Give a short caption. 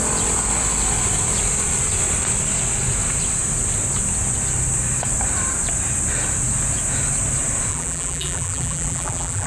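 Insects droning steadily and high-pitched over a low traffic rumble.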